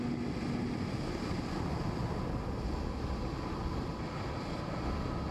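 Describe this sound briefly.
Sport motorcycle engine at track speed under heavy wind rush on the mount-level microphone.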